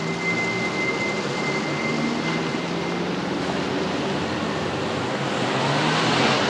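Town street traffic: car engines running and passing with a steady hum of tyre and road noise, one vehicle passing louder about five and a half seconds in.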